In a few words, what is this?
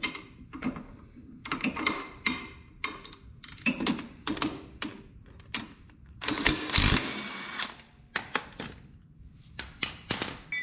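impact wrench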